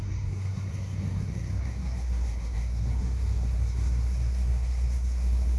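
A steady low mechanical hum, like an engine or motor running.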